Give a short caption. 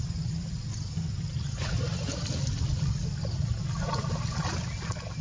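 Water splashing and trickling in short spells as a monkey moves through and feeds in shallow muddy water, over a steady low rumble.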